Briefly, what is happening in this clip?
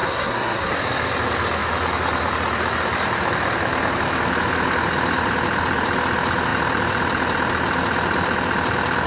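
Scania R-series tractor unit's diesel engine idling steadily.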